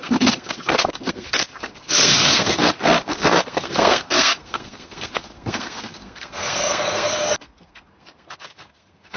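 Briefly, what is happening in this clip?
Drywall demolition.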